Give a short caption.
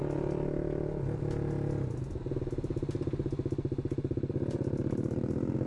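Single-cylinder BMW G310 RR engine with an aftermarket exhaust running under way.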